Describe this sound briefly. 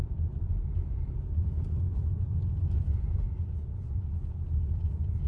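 Steady low rumble inside the cabin of a moving Hyundai Palisade: road and tyre noise with the drivetrain running underneath.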